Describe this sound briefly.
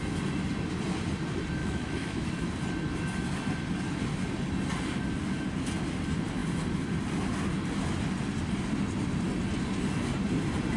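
Freight cars rolling past: a steady rumble of steel wheels on rail, with clickety-clack clicks over the rail joints and a faint thin squeal from the wheels.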